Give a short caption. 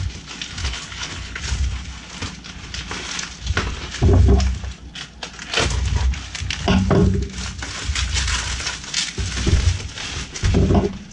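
Plastic courier mailer being cut with a knife and torn off a cardboard box, with irregular crinkling and rustling of the plastic and a few dull knocks of the box being handled.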